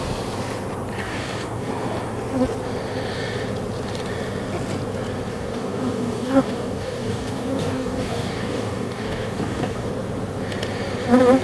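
Honeybees buzzing steadily, a crowd of confused bees milling at the hive entrance after their entrance was fitted with a pollen trap. The buzz rises briefly twice, as bees pass close.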